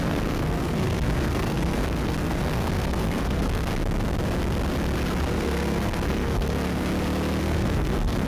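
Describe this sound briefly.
Go-kart engine running hard under racing load, loud and continuous, its revs rising and falling gently as the kart goes through corners, with a dense rush of noise over it.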